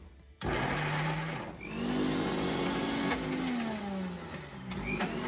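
Preethi Galaxy mixer grinder grinding soaked soya chunks in its steel jar, run in pulses: it starts suddenly about half a second in, dips and restarts, winds down in pitch, then gives one last short burst near the end.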